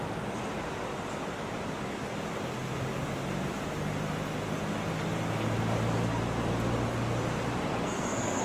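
Classic car engines running at low, steady revs over a constant rush of noise, the low hum shifting in pitch a few times and growing stronger past the middle. A brief high-pitched squeak near the end.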